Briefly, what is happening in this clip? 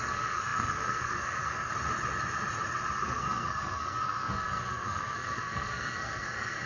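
An old tractor engine running steadily at an even speed, with a constant whine and hiss over a rough low rumble.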